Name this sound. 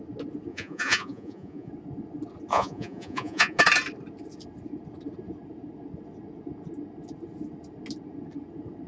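soldering tools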